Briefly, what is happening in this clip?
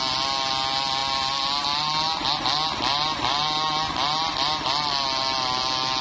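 Homemade circular saw bench ripping a mahogany block: the machine runs loud and steady, its pitch repeatedly dipping and recovering as the blade takes the load of the wood being pushed through, over the hiss of the cut.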